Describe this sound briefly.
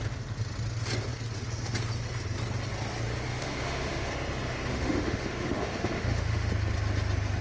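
ATV (quad bike) engine running steadily while riding over a rough gravel track.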